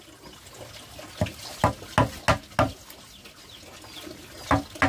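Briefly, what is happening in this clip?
Wooden block used as a mallet striking a chisel into a bamboo tube to cut a hole: sharp knocks, singly or in quick runs of up to five, with pauses between.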